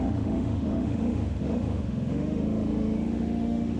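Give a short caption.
Kawasaki KFX 700 ATV's V-twin engine running and being revved up and down under load while ridden through thick mud.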